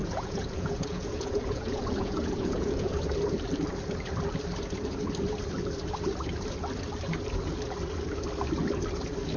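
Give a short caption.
Steady trickling and bubbling of aquarium water, with air from an air stone rising through the tank, a continuous wash of fine crackles.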